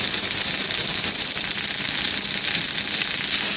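500 W fiber laser cutting head piercing and cutting 5.5 mm black steel plate: a steady high hiss of the assist-gas jet with a fast fine crackle of the cut, easing off a little near the end as the cut stops.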